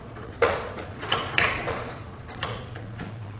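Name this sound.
light tube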